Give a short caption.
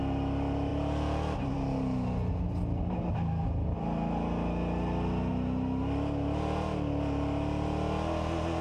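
NASCAR Whelen Euro Series race car's V8 engine at racing speed, heard from inside the cockpit. It climbs in pitch under full throttle, with several sharp drops as the driver shifts gear or lifts off for corners.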